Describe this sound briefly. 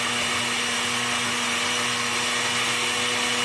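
Countertop jug blender running loud and steady on its ice setting, crushing ice in a milk-and-banana shake, its motor pitch holding constant.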